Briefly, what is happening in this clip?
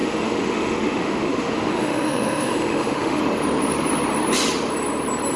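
Votran city transit bus driving off, its engine and tyre noise steady.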